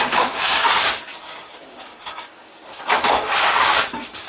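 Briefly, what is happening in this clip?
Repeated bursts of scratching and rubbing.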